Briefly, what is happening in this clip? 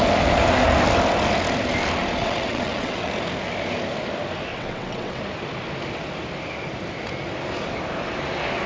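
A pack of Honda Cadet karts' single-cylinder Honda GX160 four-stroke engines running together on track, several engine notes overlapping into a steady drone.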